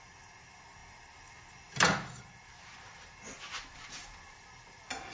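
Kitchen dishes and utensils being handled: one loud knock about one and a half seconds in, then lighter clinks and clatters.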